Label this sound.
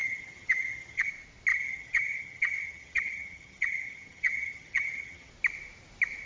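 eaglet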